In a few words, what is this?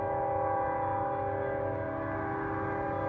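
train horn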